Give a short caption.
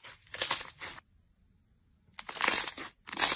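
Slime being squeezed and kneaded by hand, giving off crunching, crackling noises in about seven short bursts.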